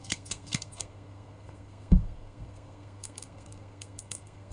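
Plastic Small Soldiers Freakenstein action figure being handled, its parts giving scattered light clicks and rattles. One dull thump about two seconds in is the loudest sound.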